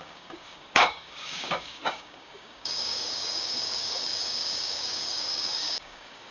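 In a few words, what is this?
knocks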